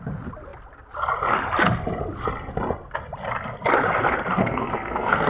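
Sea water sloshing and splashing against the hull of a small outrigger boat, a little louder from about three and a half seconds in.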